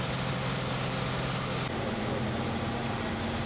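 Fire engine running at the scene with its pump supplying the hose, a steady engine hum. Its low tone steps up in pitch about one and a half seconds in.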